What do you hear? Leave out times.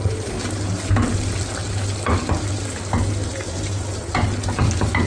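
Wooden spoon stirring and scraping thick kuymak (cornmeal, butter and melting string cheese) around a nonstick frying pan, with a low sizzle from the pan. This is the stage where the cheese is being stirred in until it melts.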